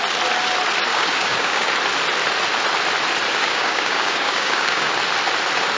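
A large crowd applauding steadily: a dense, even clatter of many hands clapping.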